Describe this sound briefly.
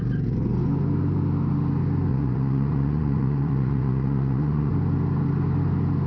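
Craftsman T240 riding mower engine running steadily.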